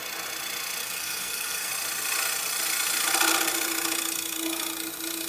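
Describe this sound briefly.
Negative rake scraper cutting the inside of a wet-wood bowl turning on a lathe.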